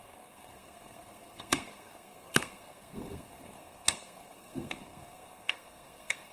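Magnetic rings snapping onto steel balls with sharp metallic clicks as a ball-and-rod magnet model is pressed and adjusted by hand: about seven single clicks at uneven intervals, with a couple of softer rubbing sounds between them.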